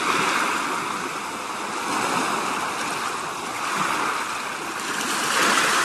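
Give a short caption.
Ocean surf breaking on a beach.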